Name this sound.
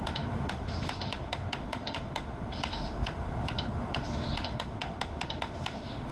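practice pad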